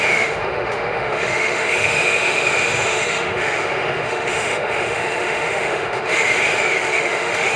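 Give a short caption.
Huina RC excavator's electric drive motors and gearboxes whining as it crawls forward on its tracks, the pitch wavering with the throttle.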